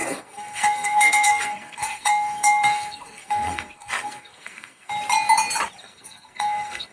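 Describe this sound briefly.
Cattle bell ringing on and off as the cows move about and feed, its clear tone coming in short spells with gaps between, with other cattle noises among it.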